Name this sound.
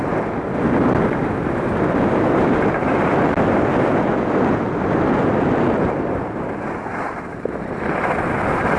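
skiing wind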